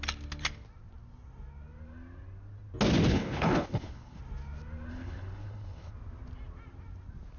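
Gunshots: a loud shot about two and a half seconds in and a second one about half a second later, after a sharp click near the start.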